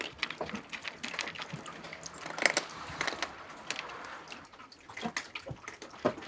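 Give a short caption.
Cats eating dry kibble from a plastic feeder bowl: faint, irregular crunching and clicking of kibble, with now and then a rustle as they jostle at the bowl.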